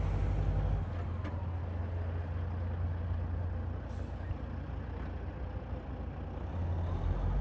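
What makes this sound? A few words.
truck engine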